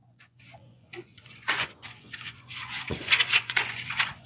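Irregular scratchy rubbing and rustling right at a phone's microphone, starting about a second in and growing busier.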